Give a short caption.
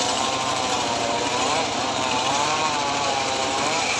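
Homemade engine-driven circular saw running and ripping dry acacia boards: the blade's whine wavers up and down in pitch as the hard wood loads it, over the engine's steady running.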